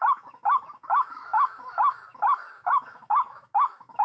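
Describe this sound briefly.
White-breasted waterhen calling.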